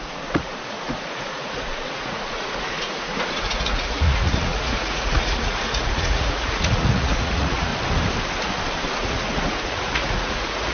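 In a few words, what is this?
river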